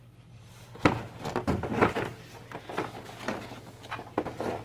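Cardboard clock box being handled and moved: a run of irregular rubs, scrapes and light knocks starting about a second in, the loudest near the start of the run.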